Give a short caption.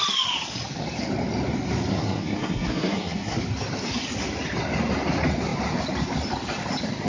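Diesel locomotive hauling a container freight train: its engine hum grows louder as it approaches.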